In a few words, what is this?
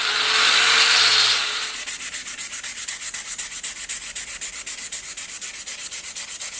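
angle grinder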